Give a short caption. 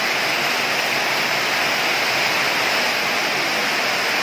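Heavy rain falling on a corrugated zinc roof: a loud, steady, even rush with no breaks.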